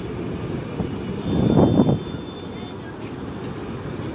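Steady road traffic noise from a jammed city street, with a louder rough burst of noise about two seconds in.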